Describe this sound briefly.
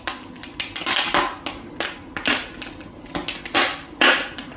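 A cat's claws catching and scratching at a knitted sweater as it paws at it.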